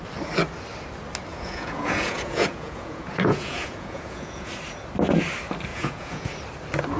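Ceramic bowl pressed rim-down into rolled dough on a wooden board to cut out circles: several knocks of the bowl on the board, the loudest about three and a half and five seconds in, with soft rubbing and scraping as the dough scraps are pulled away.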